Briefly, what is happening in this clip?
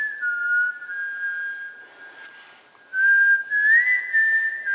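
A person whistling a slow, wandering tune of long held notes, each sliding up or down a small step to the next, with several short breaks.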